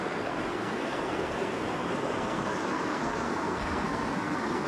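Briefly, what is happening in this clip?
A mountain stream rushing, a steady even noise of flowing water that does not let up.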